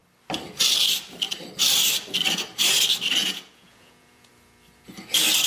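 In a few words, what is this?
cabinet scraper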